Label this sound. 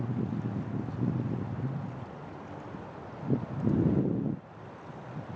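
wind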